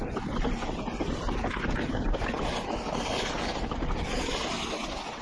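Electric mountain bike riding over a rough, stony forest track: a continuous rumble of tyres on loose ground with many small irregular rattles and knocks from the bike.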